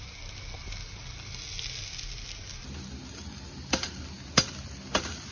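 Meat sizzling faintly in a wire grill basket over a coal-briquette (yeontan) fire. After a cut, four sharp clicks come about half a second apart as the wire grill basket is handled.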